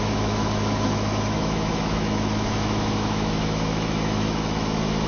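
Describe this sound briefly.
Kubota diesel engine of a Steiner 430 Max tractor idling steadily.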